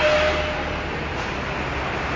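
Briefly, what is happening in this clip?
Inclined belt conveyor running with sacks of garlic riding up it: a steady low mechanical hum.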